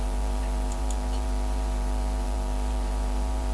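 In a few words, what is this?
vehicle engine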